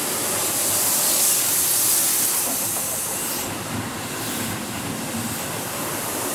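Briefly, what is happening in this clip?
Keihan 8000-series limited express train passing through the station without stopping.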